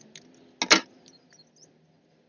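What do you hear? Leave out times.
Scissors snipping paper.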